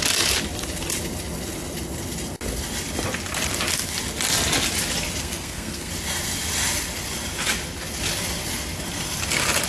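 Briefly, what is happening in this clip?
Instant noodles cooking in a stainless saucepan of boiling water: steady bubbling.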